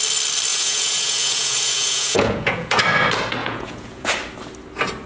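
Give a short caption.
Handheld angle grinder with a thin cut-off wheel cutting through a steel hitch-receiver locking pin.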